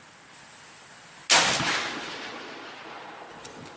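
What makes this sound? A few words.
rifle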